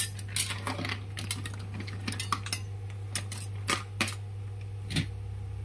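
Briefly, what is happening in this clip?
Clam shells clinking against each other and against the metal wok as they are turned in boiling water with metal tongs: a scatter of sharp clicks and clacks.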